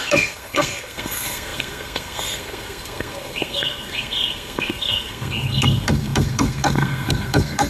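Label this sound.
hammer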